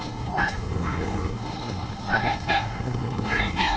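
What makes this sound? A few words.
cat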